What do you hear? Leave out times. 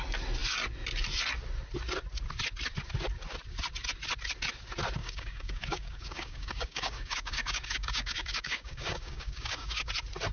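Mason's trowel scraping mortar into a deep open joint in a concrete block foundation wall, forcing it in with many short, irregular strokes.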